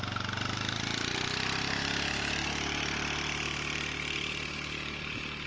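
ATV (four-wheeler) engine idling steadily, its pitch settling slightly lower in the first couple of seconds.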